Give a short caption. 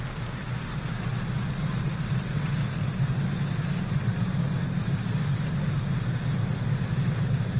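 Falcon 9 first stage's nine Merlin 1D engines in flight: a steady rocket roar.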